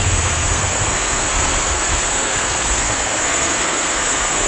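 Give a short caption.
Steady rushing of a river flowing well.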